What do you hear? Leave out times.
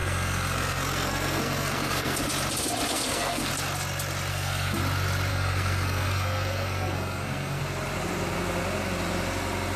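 Compact crawler excavator's diesel engine running steadily, with the bucket scraping and knocking against broken asphalt and stones in several bouts.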